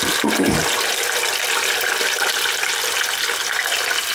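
Canned whole peeled plum tomatoes and their juice going into a pot of hot oil: a few plops in the first second, then a steady crackling sizzle of wet tomato in the oil.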